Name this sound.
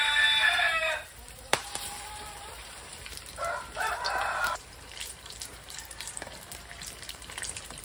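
rooster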